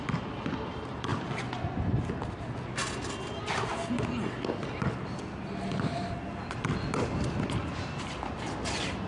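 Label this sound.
basketball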